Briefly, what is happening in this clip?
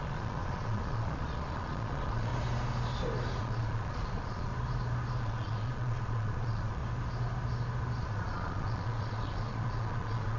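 Steady low machine hum filling a large room, with a fainter steady whine above it and no other distinct events.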